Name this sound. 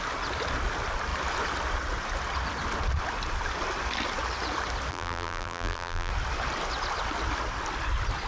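river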